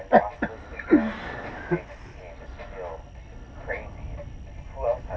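Brief, low, broken bits of men's speech with pauses between them, and a short click about one and a half seconds in.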